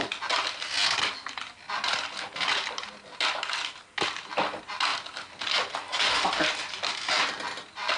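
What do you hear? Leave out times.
Thin, taped layers of gift wrapping being ripped and crumpled by hand in a hurry: rapid, irregular crinkling and tearing with sharp crackles.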